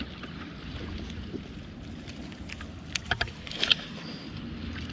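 Wind rumbling on the microphone aboard a bass boat on open water. A few sharp clicks come about three to four seconds in, as a baitcasting rod and reel is swung into a cast.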